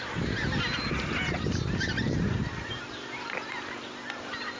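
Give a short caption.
A flock of geese flying over, many birds honking at once in a dense, overlapping chorus.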